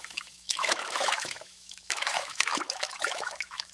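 Water pouring and splashing into water in uneven gushes, fading away and then cutting off abruptly near the end.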